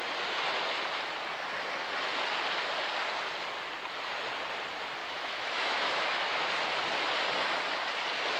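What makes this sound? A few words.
waves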